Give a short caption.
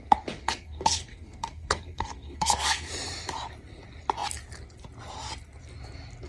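A person chewing and eating spicy ramen noodles with shrimp and crab: irregular wet mouth smacks and small clicks, fairly quiet.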